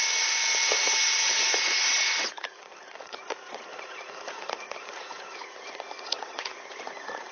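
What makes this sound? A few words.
heat gun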